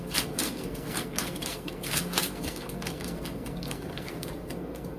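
Plastic zip-top bag being sealed and handled: quick, irregular clicks of the zipper track being pressed shut amid crinkling of the plastic.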